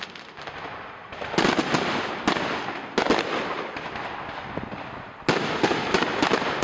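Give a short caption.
Aerial firework shells bursting one after another in a fireworks display: many sharp bangs in quick succession over a dense wash of noise, swelling and thinning in waves.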